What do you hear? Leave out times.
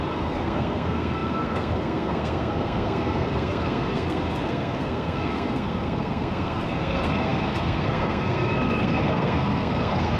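Boeing 737 MAX 8's CFM LEAP-1B jet engines at takeoff thrust during the takeoff roll and liftoff.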